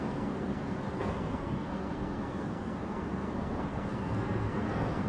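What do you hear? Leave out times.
Cabin running sound of a JR West 321 series electric train, a Toshiba IGBT-equipped car, cruising at a steady speed: a steady rumble of wheels and running gear on the rails, with a few faint clicks now and then.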